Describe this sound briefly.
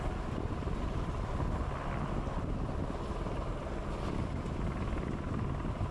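The Big Chute marine railway's carriage being hauled up its rails out of the water with a boat aboard: a steady mechanical rumble with a low hum.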